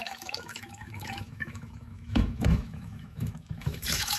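Split moong and masoor dal being rinsed in a bowl in a stainless steel sink: water and lentils splashing, two loud thumps about two and a half seconds in, then the tap starting to run into the bowl near the end.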